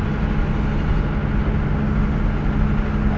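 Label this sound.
motor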